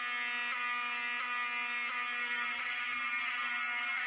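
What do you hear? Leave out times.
Fire alarm horns, rebranded Wheelock 7002-series horn/strobes, sounding together in one loud, steady, continuous buzzing tone: the system is in alarm after a Fire-Lite BG6 pull station was pulled.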